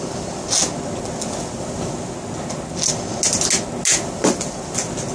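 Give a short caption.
About ten sharp, irregular clicks and taps, a few of them loud, over a faint steady background.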